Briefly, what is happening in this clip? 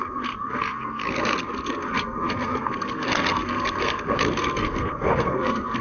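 Rubbing and scraping from a camera mounted on a moving bicycle, with many short, scattered clicks over a steady low rumble of riding.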